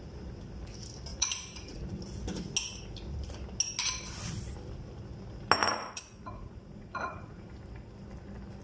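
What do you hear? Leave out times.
Metal spoon clinking and scraping against a ceramic bowl as raw shrimp are pushed off it into a cooking pot: about six sharp clinks.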